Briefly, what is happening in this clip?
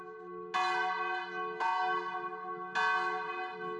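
The largest bell of a four-bell church peal swung in full 'distesa' ringing.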